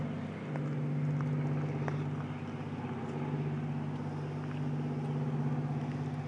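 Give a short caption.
A steady low motor hum that swells and dips slightly, with a few faint clicks and knocks.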